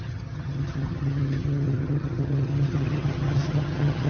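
A motor vehicle's engine running close by: a low, steady rumble that grows slightly louder.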